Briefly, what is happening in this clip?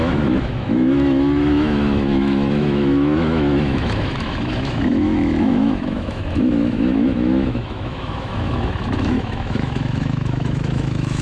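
Dirt bike engine revving up and down as it is ridden along a trail, its note rising and falling over and over as the throttle is opened and closed.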